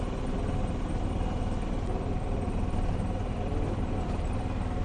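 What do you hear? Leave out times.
Auto-rickshaw engine running steadily while the vehicle drives along, heard from on board.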